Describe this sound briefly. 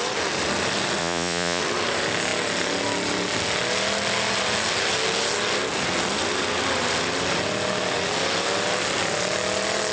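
Engines of several stock pickup trucks in a demolition derby revving up and down again and again, one after another, over a steady din of running engines.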